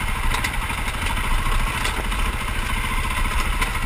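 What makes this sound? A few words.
motorcycle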